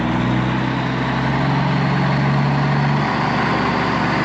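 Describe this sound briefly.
A vehicle engine running steadily under a loud, even noise, with a low hum that steps in pitch a couple of times.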